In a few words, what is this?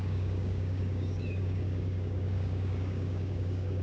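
boat engine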